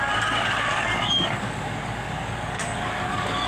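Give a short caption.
Komatsu PC20 mini excavator's diesel engine running steadily under digging load, with high hydraulic whines and a few clanks of the steel bucket against rubble.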